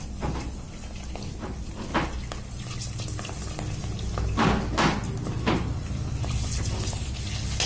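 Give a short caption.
Pani puri shells frying in hot oil in an aluminium wok, a steady light sizzle.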